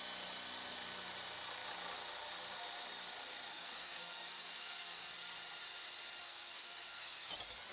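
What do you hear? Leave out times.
Makita cordless drill running steadily under load as it bores a half-inch hole through a wooden beam at the steel paddle tab.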